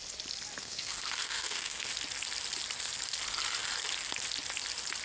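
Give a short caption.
A steak searing in butter in a cast-iron pan over a wood fire: a loud, steady sizzle.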